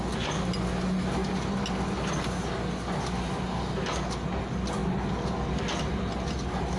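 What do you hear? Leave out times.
Wrench clicking and knocking against the metal bleed fitting on a diesel fuel filter housing as it is loosened to bleed air from the fuel line, scattered light metallic clicks over a steady low hum.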